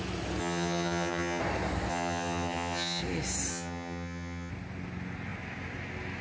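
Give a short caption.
Road traffic.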